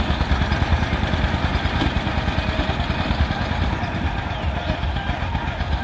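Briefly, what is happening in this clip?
Old Dongfeng 12-horsepower power tiller's single-cylinder diesel engine running with a rapid, steady beat under ploughing load.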